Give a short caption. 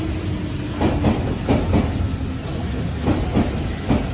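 Hanshin Railway electric commuter train arriving at the platform: a steady rumble of wheels on rail, with paired clacks as each bogie's wheels cross the rail joints.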